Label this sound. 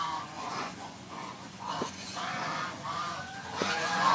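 cleaver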